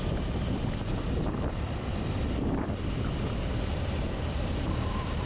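Wind rushing over the microphone of a Benelli TNT 25 motorcycle in motion, with the engine's low drone underneath. The sound drops out for an instant near the end.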